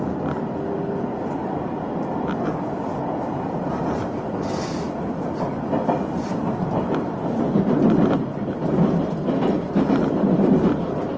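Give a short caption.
Limited express train running on the Yosan Line, heard from inside the passenger car: a steady rumble of wheels on rail.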